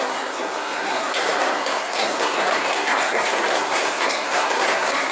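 Spectators applauding: a dense patter of many hands clapping that starts about a second in and thickens.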